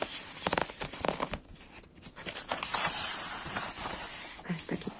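Paper pages of a stapled exam booklet being handled and turned, with crinkling rustles and a few small clicks and taps.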